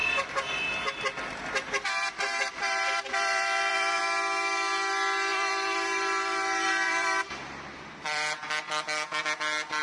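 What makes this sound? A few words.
tractor horn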